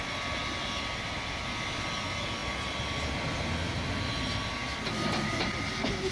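Steam locomotive standing with steam up: a steady hiss and hum of the engine at rest, with a faint high steady tone. A few sharp knocks come near the end.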